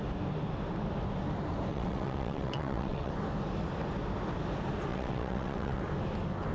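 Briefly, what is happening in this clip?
Road and engine noise of a moving car, heard from inside the cabin while driving through a road tunnel: a loud, steady low rumble.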